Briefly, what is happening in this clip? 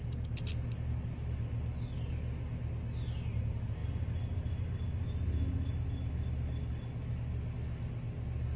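A steady low rumble with a faint hum runs underneath.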